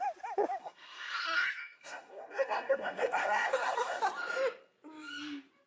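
A person laughing in quick rising-and-falling bursts, in two runs: a short one at the start and a longer one from about one and a half seconds in. A short steady low voiced sound follows near the end.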